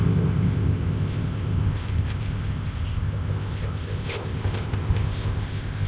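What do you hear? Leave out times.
A steady low engine rumble, growing somewhat louder in stretches, under indistinct voices talking in the background.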